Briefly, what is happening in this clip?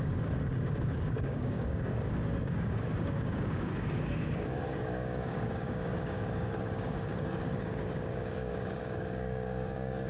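Motorcycle engine running under way.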